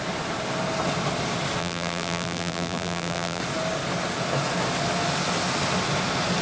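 A car driving slowly, heard from inside the cabin: a steady engine hum under the hiss of tyres on a wet, mud-covered road.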